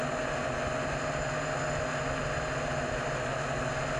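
FPV freestyle quadcopter's four brushless motors and propellers spinning steadily at idle: the quad is armed and sitting on the ground, heard very close through the camera mounted on it.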